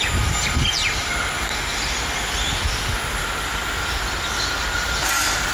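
Queensland Rail electric passenger train moving through the station: a low, uneven rumble with a faint steady high squeal over it, and a brief hiss a little after five seconds in.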